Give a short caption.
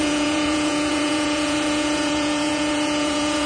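Hydraulic power unit of a vertical used-clothing baler running with a steady machine hum.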